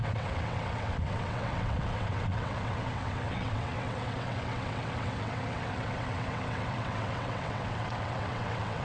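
A vehicle engine idling steadily, with a few dull low thumps in the first three seconds.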